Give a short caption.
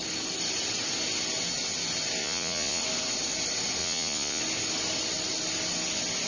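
Industrial machinery running steadily.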